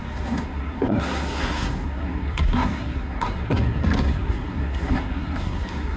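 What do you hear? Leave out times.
Kitchen knife working a fish on a wooden cutting board: irregular scraping strokes with occasional sharp knocks of the blade on the board.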